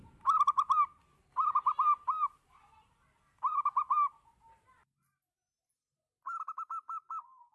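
Zebra dove (perkutut) cooing: four phrases of rapid, clipped cooing notes with pauses between them. The last phrase trails off into a lower, drawn-out note near the end.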